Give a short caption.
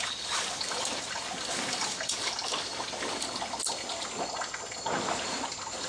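Water trickling and dripping, with a thin steady high drone like night insects and a few sharp clicks.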